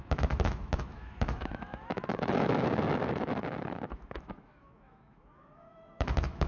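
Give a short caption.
Aerial firework shells bursting in rapid volleys of sharp bangs.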